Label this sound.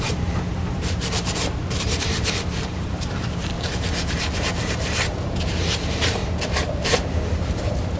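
scouring pad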